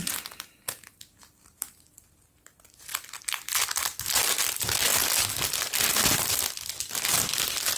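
Clear plastic packaging bag crinkling as it is opened and a printed cross-stitch canvas is pulled out of it: a few small ticks, then about six seconds of steady crinkling from about three seconds in.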